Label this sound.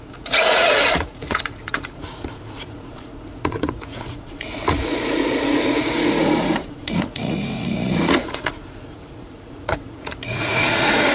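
drill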